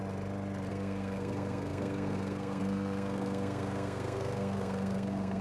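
Small gasoline walk-behind lawn mower engine running steadily at working speed as the mower is pushed through tall grass, a constant even hum with no change in speed.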